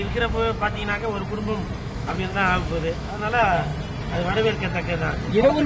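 A man speaking Tamil into press microphones, in a continuous run of speech, over a steady low background hum.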